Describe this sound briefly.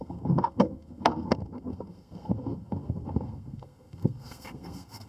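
Handling noise from a handheld camera being carried while walking: irregular knocks, rubbing and rumble on the microphone, mixed with footsteps on concrete.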